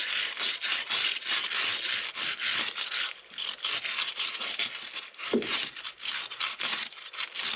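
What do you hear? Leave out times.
A stick scraping caked dirt and grime off the metal top of a Case 1070 tractor's power shift control module.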